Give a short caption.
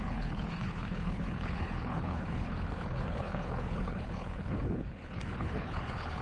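Ram 2500 plow truck's engine revved in two short bursts that rise and fall in pitch.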